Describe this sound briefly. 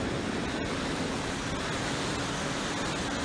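Electric motors and propellers of an E-flite Convergence VTOL model plane in forward flight, picked up by the onboard camera: a steady propeller hum with a thin high whine over loud wind rush on the microphone.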